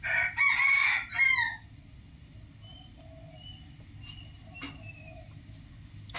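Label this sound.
rooster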